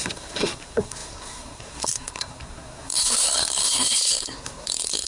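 Fishing reel's drag giving line to a hooked carp that is running, a fast high-pitched ratcheting in spells, the longest from about three seconds in and another near the end, after a few scattered clicks.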